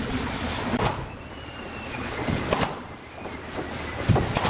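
Cordless drill whirring briefly as it drives screws through a plaster cornice moulding, with sharp knocks and taps as the moulding is handled, the loudest a cluster near the end.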